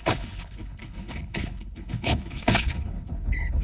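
Scattered clicks and rustles of handling close to a phone microphone inside a car, over a low cabin rumble that grows louder near the end. A short high beep sounds about three and a half seconds in.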